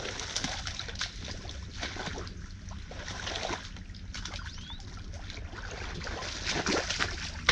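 Creek water sloshing and splashing in irregular bursts as a beaver dam is pulled apart by hand, with one loud splash about seven seconds in.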